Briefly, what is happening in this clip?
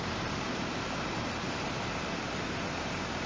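Muddy flash-flood torrent rushing past, a loud, steady noise of churning water and debris.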